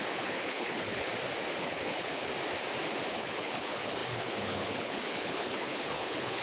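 Rushing water: a steady, even hiss of flowing water that cuts off abruptly near the end.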